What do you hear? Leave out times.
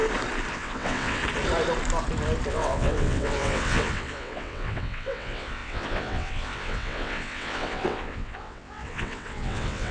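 Mountain bike rolling along a dirt singletrack: knobby-tyre noise and wind rumble on the handlebar-mounted camera, with scattered clicks and rattles from the bike over bumps.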